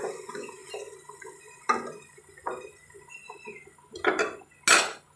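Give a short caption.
A steel spoon stirring and scraping grated onions frying in a steel kadhai, with light clinks of the spoon on the pan.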